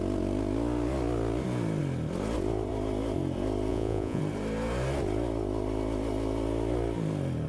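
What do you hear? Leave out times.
Kawasaki KFX 450R quad's single-cylinder four-stroke engine being ridden hard, revving up and down again and again as the throttle is worked.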